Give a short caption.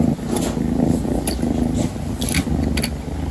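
Kitten purring softly and steadily throughout. A few brief light clicks and knocks come through the purr as it paws at a plastic toy.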